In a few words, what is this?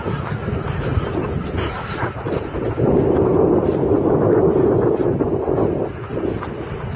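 wind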